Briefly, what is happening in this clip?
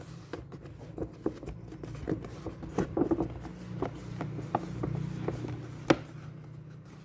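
Stiff paper of an old wall calendar being handled, unfolded and creased into a paper bag: irregular crackles, rustles and sharp snaps of the paper, over a low steady background hum.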